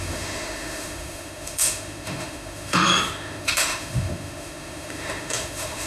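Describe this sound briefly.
Pruning shears snipping plant stems: a few separate sharp snips and clicks.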